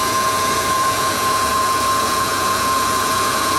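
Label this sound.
shop vacuum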